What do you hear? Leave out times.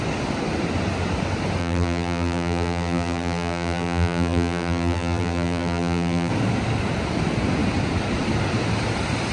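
Ocean surf washing up a flat beach, a steady rushing hiss, with wind rumbling on the microphone.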